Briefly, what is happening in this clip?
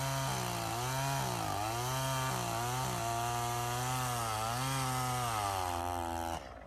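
Chainsaw cutting through a charred log, its engine note repeatedly dropping under load and rising again.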